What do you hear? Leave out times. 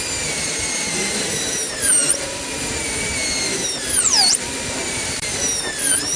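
High-speed air-turbine dental handpiece whining as its bur cuts a model tooth.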